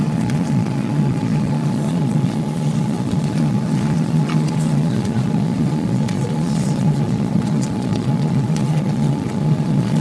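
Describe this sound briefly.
Cabin noise in an Airbus A340 on final approach with flaps extended, heard from a window seat over the wing: a steady low roar of airflow and the jet engines, with a steady high hum running through it.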